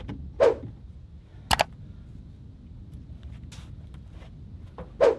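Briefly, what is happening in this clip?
Chainsaws being set one after another into grooves cut in a wooden 4x4 rack in a pickup bed: irregular knocks and clunks of the saws' housings and bars against the wood and the bed liner.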